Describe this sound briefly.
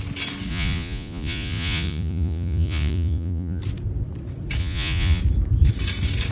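Stainless steel perforated sand scoop shaken in repeated short shakes, dry sand and leaves hissing out through the holes, with small metal clinks against the scoop.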